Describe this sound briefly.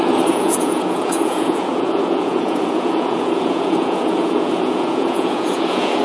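Steady road noise of a moving car heard from inside the cabin: engine and tyre hum, even and unchanging.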